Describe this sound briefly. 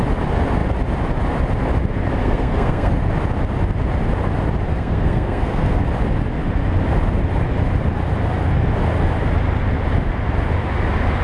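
Motorcycle riding in traffic, heard from a camera mounted on the bike: a steady rumble of engine and wind.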